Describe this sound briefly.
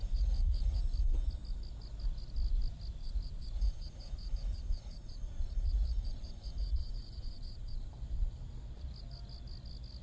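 Insects chirping in a rapid, steady pulsing rhythm.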